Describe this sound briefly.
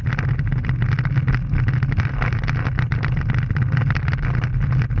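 Steady wind rush on a bike-mounted camera's microphone, mixed with the rumble of road-bike tyres on rough, gravelly asphalt while riding.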